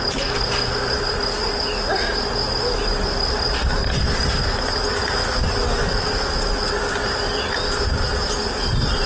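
Honeybee swarm buzzing as a faint, steady hum, with a few short clicks and low knocks as the branch holding the cluster is handled.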